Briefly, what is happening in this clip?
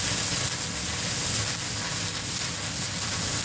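Robotic arc welding: the welding arc crackles and sizzles steadily.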